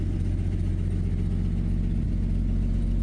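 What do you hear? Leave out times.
1958 Chevy Apache pickup's engine idling steadily, heard from inside the cab.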